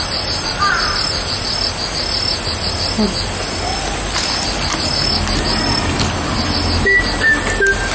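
Insects chirping in a steady, evenly pulsing high trill over a low background rumble. A few short clear notes come in near the end.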